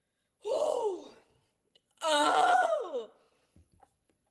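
A woman's two wordless groans of disgust, each sliding down in pitch at the end: her reaction to the taste of sea moss gel.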